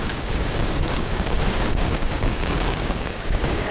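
Rustling and crackling noise with irregular low bumps, the sound of a handheld camera's microphone being moved and handled.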